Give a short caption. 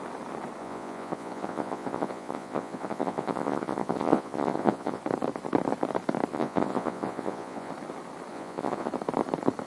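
Steady rain hiss.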